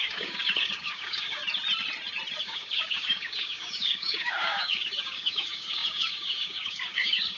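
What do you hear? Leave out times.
A large flock of 12-day-old Muscovy ducklings peeping nonstop, many high calls overlapping into a continuous chorus.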